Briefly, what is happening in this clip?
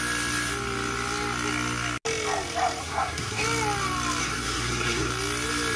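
Polishing motor with a cloth buffing wheel running with a steady hum.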